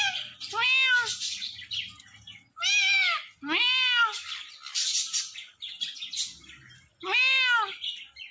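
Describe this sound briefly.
Indian ringneck parrots calling. First comes a string of rise-and-fall calls.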